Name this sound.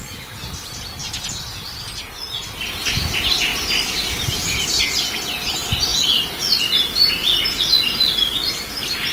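bird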